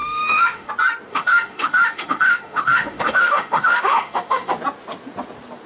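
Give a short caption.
Guinea fowl giving harsh, repeated alarm calls while squaring off with a peacock: two long runs of evenly spaced notes, each run opening with a rising cry.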